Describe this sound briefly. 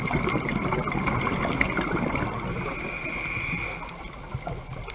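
Underwater scuba diving sound: a diver's regulator breathing.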